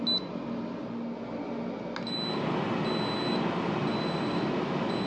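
An Instant Pot air fryer lid: a short control-panel beep, then a click about one and a half seconds in as the lid starts, and its fan whirring steadily. Faint high tones come and go about once a second over the fan.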